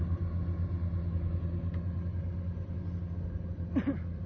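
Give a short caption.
Diesel engine of a crawler rice combine harvester running steadily while it cuts, a continuous low hum.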